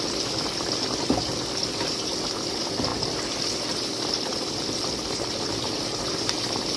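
Fried catfish simmering in brown gravy in a skillet: a steady bubbling hiss with small scattered pops.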